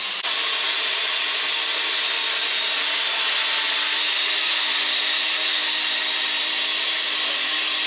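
Electric blender running steadily at high speed, mixing a batido (fruit milkshake), with a brief break about half a second in.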